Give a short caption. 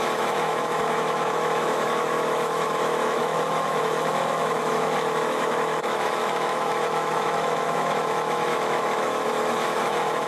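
Racing motorcycle engine running steadily at idle. After a cut, a motorcycle accelerates on track, its pitch rising in steps through the gears.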